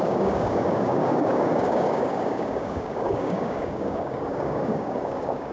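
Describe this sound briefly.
Sea swell washing over rocks and kelp, rising and falling in slow surges, heard muffled through a jacket that the microphone is tucked into.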